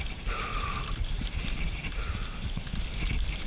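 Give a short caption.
Specialized Demo 7 downhill mountain bike ridden fast down a rocky gravel singletrack, heard from a camera on the bike: tyres crunching over stones, the chain and frame rattling on the bumps, and wind rumbling on the microphone, with a couple of heavier jolts.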